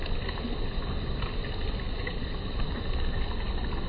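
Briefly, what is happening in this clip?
Steady low rumble and hiss of outdoor background noise.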